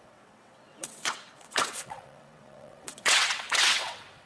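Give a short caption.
A bullwhip cracking in a fast figure-eight, a combination of cattleman's and underhand cracks.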